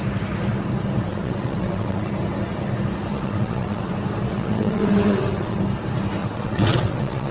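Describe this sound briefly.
Steady drone of a vehicle's engine and road noise heard from on board while driving along the road.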